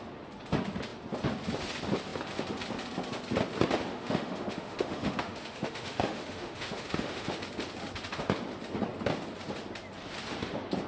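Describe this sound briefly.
Fireworks and firecrackers going off without a break: dense, irregular bangs and crackles.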